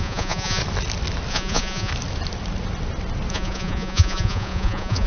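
Crackling and snapping of twigs and leaf litter close to the microphone, many small cracks over a steady low rumble.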